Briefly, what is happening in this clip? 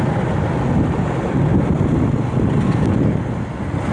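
Steady engine and road noise of a vehicle moving along a city street, with traffic around it.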